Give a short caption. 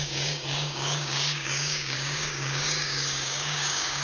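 International Harvester 1066 hot farm pulling tractor's turbocharged diesel held at full throttle while dragging a weight-transfer sled.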